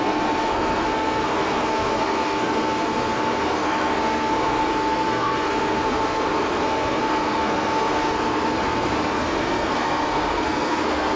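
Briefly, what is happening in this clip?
Steady running noise from inside a moving vehicle, with a constant high whine over an even rumble.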